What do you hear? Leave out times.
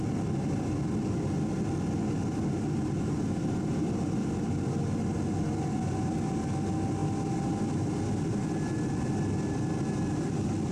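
Steady engine and airflow drone inside a Boeing 777-200's cabin on final approach, its Rolls-Royce Trent turbofans running, with a faint whine that drifts a little in pitch.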